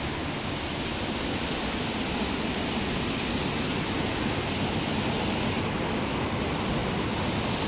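Steady rush of a small waterfall plunging into a rock pool, growing a little louder about seven and a half seconds in.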